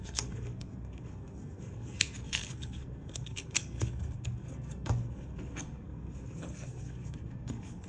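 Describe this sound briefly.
Paper and cardboard packaging being handled and folded.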